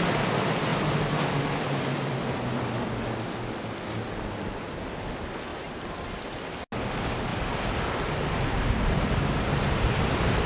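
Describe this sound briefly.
Outboard engines of a center-console sport-fishing boat running past at speed through rough water, their drone sinking in pitch as the boat goes by. Rushing spray, surf and wind on the microphone.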